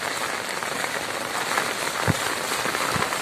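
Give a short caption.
Heavy rain falling steadily, a dense, even hiss with no break.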